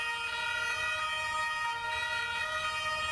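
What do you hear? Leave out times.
Several police and escort-vehicle two-tone sirens sounding together, overlapping at different pitches, as vehicles of a cycling race convoy drive slowly past, with car engine and tyre noise underneath.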